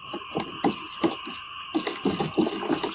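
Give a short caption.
A spoon stirring quickly in a plastic cup, a rapid run of light clicks and scrapes, dissolving sodium metabisulfite (SMB) in warm water.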